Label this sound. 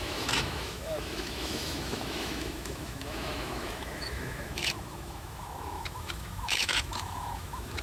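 vehicle engine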